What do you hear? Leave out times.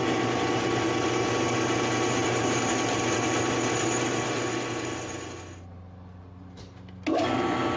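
Drill press running, a quarter-inch bit cutting pin holes through a steel knife blade.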